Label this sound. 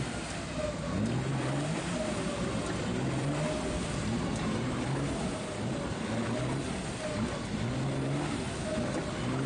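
car engine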